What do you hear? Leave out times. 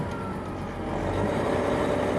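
Detroit Diesel Series 60 diesel engine of a 2001 MCI D4000 coach, heard from on board while the bus is under way.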